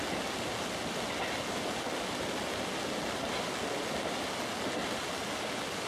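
Steady rain falling, an even hiss with no distinct events.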